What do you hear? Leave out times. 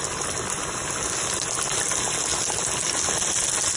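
Breaded chicken strips deep-frying in hot oil, sizzling.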